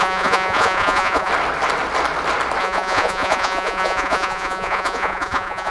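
Audience applauding steadily, a dense patter of many hands clapping, which cuts off suddenly at the end.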